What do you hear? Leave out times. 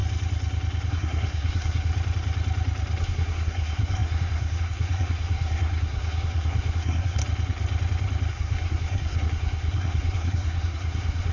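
Royal Enfield Interceptor 650's parallel-twin engine running at low speed on a slow ride.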